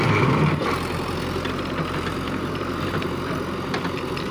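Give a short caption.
JCB 3DX backhoe loader's diesel engine running under load, its pitch and loudness rising and falling as it works.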